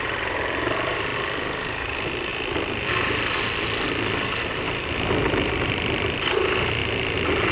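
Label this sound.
reciprocating saw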